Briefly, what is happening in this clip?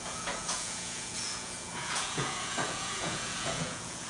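Fadal VMC 4525HT vertical machining center milling a part held in a vise: the spindle and cutter run steadily with a hiss and a low hum. Irregular sharp clicks and knocks sound throughout the cut.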